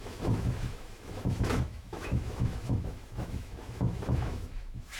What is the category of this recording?
Sound effects > Objects / House appliances